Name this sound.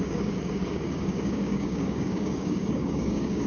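combine harvester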